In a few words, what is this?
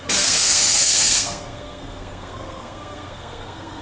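air jet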